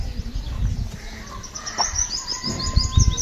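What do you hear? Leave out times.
Backyard chickens calling.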